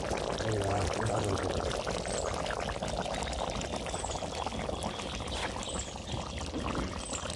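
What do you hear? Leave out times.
Thick tomato-and-brinjal curry bubbling at a steady boil in an open aluminium pot over a wood fire, a dense run of small bubbling pops.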